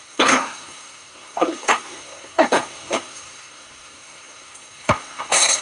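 Kitchen clatter: dishes, pans and utensils clinking and knocking in a string of sharp, uneven knocks, with a short hissing burst near the end.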